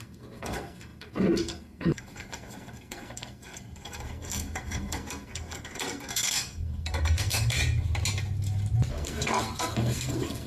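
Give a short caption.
Handling noise from a CRT picture tube and its metal mounting frame being taken apart: scattered light clinks and knocks of metal parts, with a few sharper knocks.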